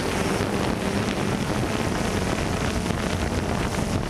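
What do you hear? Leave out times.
Quadcopter drone's motors and propellers whining steadily in flight, with wind noise on the microphone.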